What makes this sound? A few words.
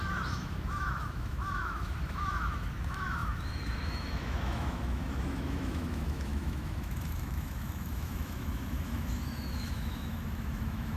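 crow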